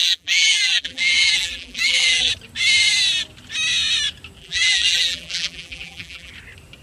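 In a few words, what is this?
bird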